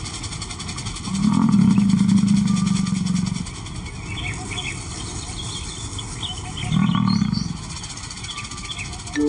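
Male lion giving two low, pulsing roars: a long one of about two seconds, and a shorter one a few seconds later. Faint bird chirps sound in the background.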